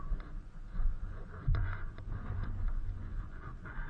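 Wind buffeting the microphone in a low, uneven rumble during an electric unicycle ride, with scattered light clicks and one sharp knock a little under two seconds in.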